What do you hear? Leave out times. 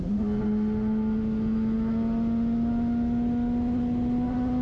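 2005 Yamaha YZF-R1's inline-four engine through straight-piped exhaust, ridden at freeway speed.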